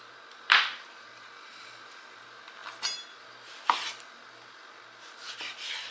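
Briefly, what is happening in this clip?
Knocks and clatters of tomatoes being trimmed and gathered: a knife and the fruit striking a cutting board and a bowl.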